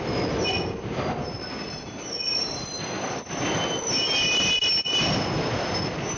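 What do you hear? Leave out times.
Freight train cars rolling past at close range, a steady rumble and clatter of wheels on rail.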